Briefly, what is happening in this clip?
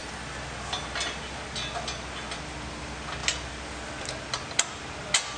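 Scattered light metallic clinks and clicks of bolt hardware being handled on a steel-and-aluminium plow mounting bracket.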